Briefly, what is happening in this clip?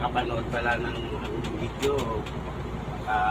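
Engine and road noise of a loaded truck running steadily at road speed, heard inside the cab.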